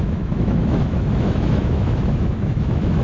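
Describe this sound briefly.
Steady low rumble of wind buffeting the microphone, mixed with road and tyre noise from a car driving along a city street.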